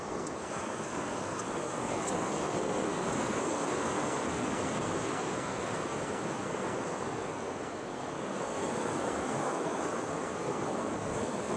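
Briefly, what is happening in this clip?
Steady rush of surf.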